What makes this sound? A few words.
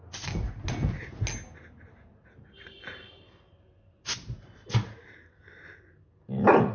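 dog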